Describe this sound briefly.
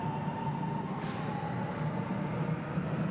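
Shanghai Metro Line 2 train pulling out behind the platform screen doors.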